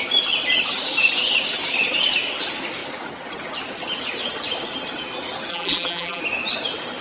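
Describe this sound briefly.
Many birds chirping and singing at once, dense overlapping calls and trills throughout, over a steady rush of flowing water.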